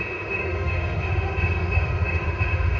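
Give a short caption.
Horn of the approaching Amtrak Texas Eagle locomotive blowing the grade-crossing signal: long, long, short, long, the blasts getting louder as it nears. A low rumble of the oncoming train runs underneath.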